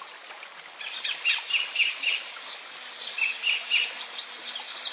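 Kingfisher calling: a long run of short, shrill, high-pitched piping notes, sparse at first and coming quickly from about half a second in, stopping just before the end, over a steady background hiss.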